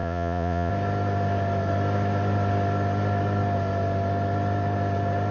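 A motor running steadily: a deep hum with a thin whine held above it and a light hiss.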